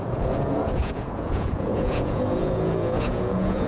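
A motor vehicle engine running close by in street traffic, its pitch drifting slowly up and down, with a few short knocks.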